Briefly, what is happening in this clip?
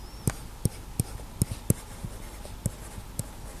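Stylus tapping and scratching on a writing tablet as someone writes by hand.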